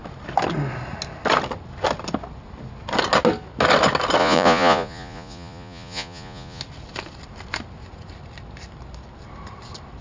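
Rustling and clattering of hands rummaging among tools and packaging, loudest in the first half, then a few small clicks as a blade is worked out of a utility-blade pack.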